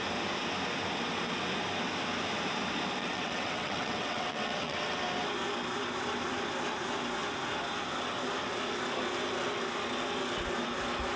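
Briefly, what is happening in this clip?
An engine running steadily.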